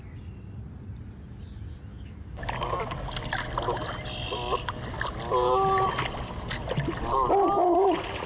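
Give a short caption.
Kayak being paddled, with water splashing and gurgling around the paddle and hull.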